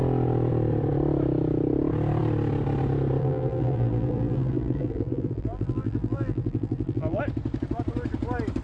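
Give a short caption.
Kawasaki KLR250's single-cylinder four-stroke engine running as the dirt bike is ridden along a trail.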